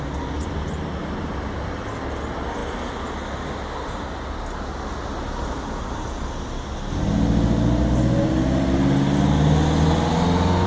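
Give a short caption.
Road traffic.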